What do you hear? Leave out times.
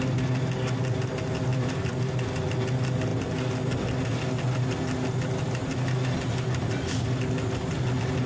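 Cab of an FS E.636 electric locomotive under way: a steady electric hum of its motors and blowers over a fast, even rattle of the running gear on the track.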